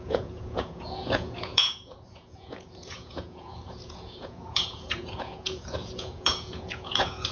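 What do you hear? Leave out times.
Metal spoon clinking and scraping against a ceramic bowl while eating, many small irregular clinks throughout, over a faint steady hum.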